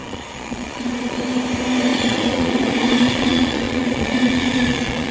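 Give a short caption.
Passenger trains passing through a station at speed. First comes the steady rumble and rail noise of passing Pullman coaches.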